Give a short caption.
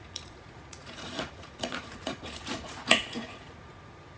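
Knife and fork clinking and scraping against a plate while cutting fried chicken, in scattered sharp taps and short scrapes.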